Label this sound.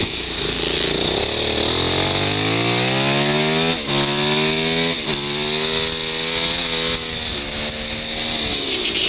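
motorcycle engine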